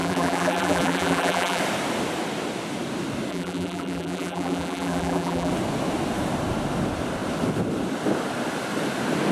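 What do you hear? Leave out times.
Ocean surf breaking and washing up a sand beach, rising and easing in slow swells, with wind on the microphone.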